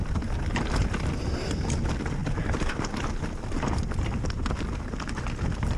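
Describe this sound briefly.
Specialized Stumpjumper mountain bike descending a rough, stony dirt trail: a constant rumble of wind buffeting the action camera's microphone.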